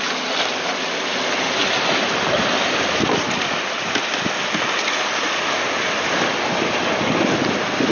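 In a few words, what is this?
wind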